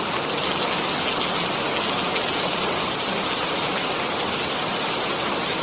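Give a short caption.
Steady rain falling on tree foliage: an even, unbroken hiss of drops on leaves.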